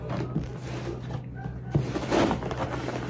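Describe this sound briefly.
A delivery parcel being opened by hand: packaging rustling and tearing in short spells.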